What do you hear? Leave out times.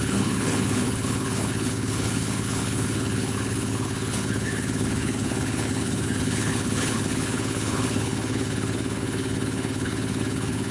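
Small stationary engine running steadily at constant speed, driving a grass chopper (chaff cutter) as grass is fed through it, with a few brief sharp crackles along the way.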